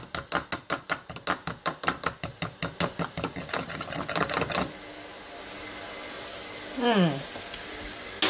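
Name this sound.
stirring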